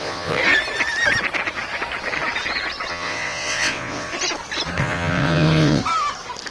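A single loud, low moo that rises and then falls in pitch, about five seconds in, from a young water buffalo, with higher chirping bird calls earlier on.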